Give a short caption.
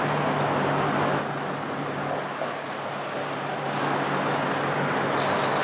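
Fire engine's diesel engine running, with hisses from its air brakes.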